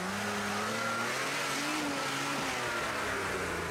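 Off-road rally car's engine revving under load as it drives up a rutted dirt track, the revs rising and falling. It comes close to the camera near the end.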